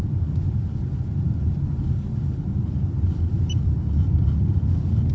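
Steady low rumble of road and engine noise inside a moving car's cabin, with a brief high chirp about halfway through.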